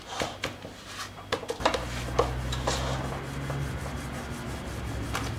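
Back of a spoon pressing and scraping buttered digestive-biscuit crumbs flat against baking paper in a metal springform pan: a run of gritty rubbing scrapes and small clicks. A low steady hum comes in about one and a half seconds in.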